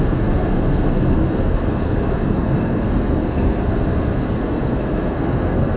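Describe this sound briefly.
Steady road and engine noise heard inside a moving car's cabin, easing slightly as the car slows.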